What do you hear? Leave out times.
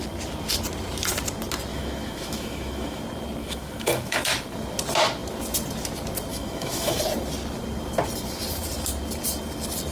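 Hands handling plastic earphone packaging and a coiled charging cable: scattered light clicks and rustles.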